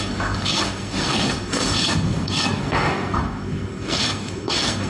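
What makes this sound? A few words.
hoof rasp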